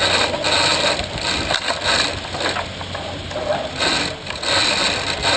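Wind buffeting the microphone and water rushing past the hull of a sailboat under sail, rising and falling in irregular gusts over a steady low rumble.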